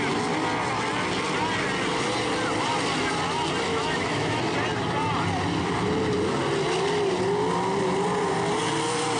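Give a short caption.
A pack of IMCA Modified dirt-track race cars running laps with their V8 engines at full race pace. Several engines rise and fall in pitch at once as the cars go into and out of the turns, with a constant engine drone throughout.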